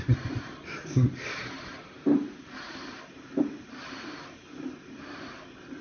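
A woman in labour breathing hard through an oxygen mask, a string of short heavy breaths, some with a low voiced grunt or moan, about a second apart.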